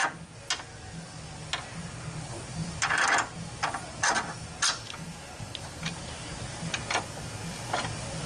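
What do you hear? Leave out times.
Irregular metal clinks and clicks of a hand wrench, nuts and aluminium spacers being worked on the studs of a Fox Body Mustang's front strut top mount, over a steady low shop hum.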